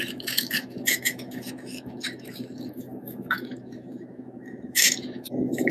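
Gloved hands working damp sphagnum moss: soft, scattered rustles and crackles as it is pressed around the top of a small plastic pot and pulled apart, with a louder rustle near the end.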